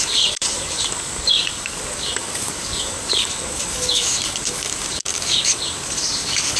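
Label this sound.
bumblebee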